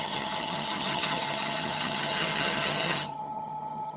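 Parting tool scraping a groove into a mesquite log spinning slowly on a wood lathe: a steady hiss that stops suddenly about three seconds in as the tool is pulled away. Under it the lathe's motor runs with a steady whine that carries on after the cut.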